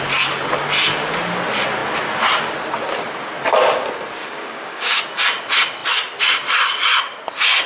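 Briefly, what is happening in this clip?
Aerosol carburettor cleaner hissing in short squirts through its straw, with a bristle brush scrubbing black carbon grime off an aluminium throttle body.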